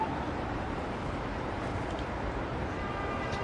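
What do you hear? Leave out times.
Manhattan street din: a steady wash of city traffic noise.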